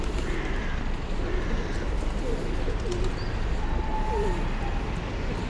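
Feral pigeons cooing, several short low coos in the second half, over a steady low outdoor rumble.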